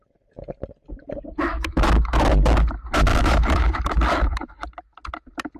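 Shallow, fast river water rushing, splashing and gurgling against the camera as a spearfisher moves through the current at the surface. It starts quietly underwater, then comes in two loud rushing surges of about a second each, followed by scattered smaller splashes.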